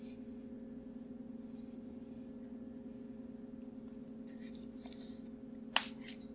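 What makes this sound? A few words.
hum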